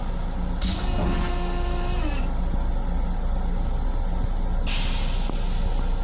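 Long Island Rail Road M7 railcar heard from inside its small restroom: a steady low rumble of the train, with hissing that comes and goes, one stretch carrying faint tones that drop in pitch as it ends.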